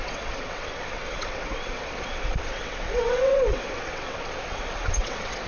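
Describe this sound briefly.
Water lapping and trickling around a kayak on calm water.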